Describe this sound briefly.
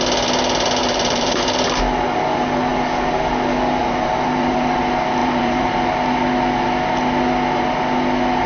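Steady mechanical hum with hiss.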